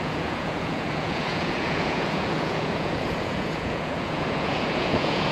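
Small sea waves washing and lapping, with wind rumbling on the microphone: an even, steady rush with no distinct events.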